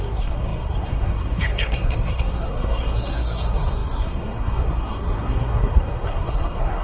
Barr Lane, Chickerell
spring, bird singing, distant horse and other animals.
27 February 2011, 12:41